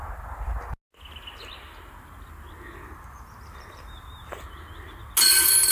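A disc golf basket rings out loudly about five seconds in as a putted disc strikes it: a sudden metallic crash of chains and metal that rings on and fades over about a second. Before that, only soft outdoor ambience with a few faint bird chirps.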